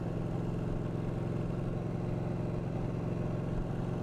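Ducati 1299 Panigale's 1285 cc Superquadro L-twin engine cruising at a steady speed, its exhaust note holding an even pitch and level.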